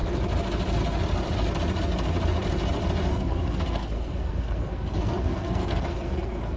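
Automatic car wash working over the car, heard from inside the closed cabin: a steady low rumble with a constant wash of water and brush noise.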